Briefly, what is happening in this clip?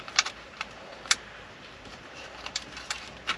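Scattered light clicks and taps of small screws and a screwdriver working against the plastic dash-kit brackets on a car-stereo head unit, coming at irregular intervals.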